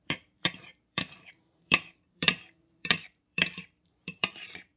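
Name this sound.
cutlery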